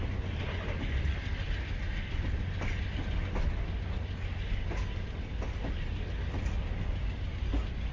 Long train is crossing the bridge near Paldiski street in the middle of the night. (jaak sova)